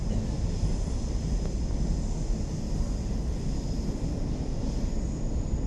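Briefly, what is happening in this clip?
MetrôRio subway train running between stations, heard from inside the car: a steady, loud rumble of wheels on rails with a thin, steady high-pitched whine above it.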